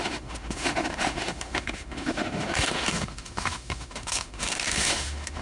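A McDonald's Quarter Pounder's paper packaging being opened and handled: irregular crinkling and rustling with scattered clicks, a sharp crack about two and a half seconds in and a longer rustle near the end.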